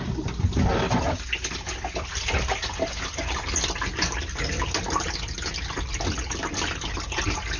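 Rinse water draining by gravity out of a twin-tub portable washing machine's drain hose, running steadily onto a shower floor.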